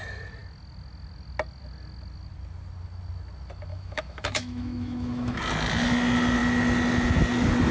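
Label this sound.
air conditioner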